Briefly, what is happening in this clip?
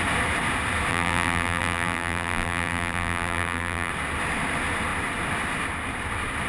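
Steady rush of wind over a helmet-mounted action camera, mixed with mountain bike tyres rolling on a gravel fire road.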